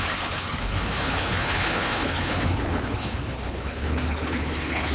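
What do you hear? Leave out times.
Wheel loader's diesel engine running under load, with a steady hydraulic whine as the bucket works.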